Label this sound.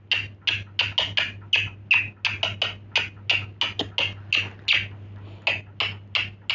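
lorikeet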